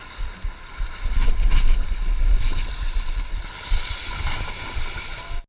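Wind buffeting the microphone of a first-person action camera, with the rush of choppy sea water beneath it. It cuts off abruptly near the end.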